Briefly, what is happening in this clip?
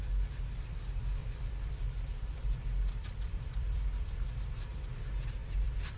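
Hand rubbing strokes on a copper printmaking plate, coming in irregular runs, with a steady low hum underneath.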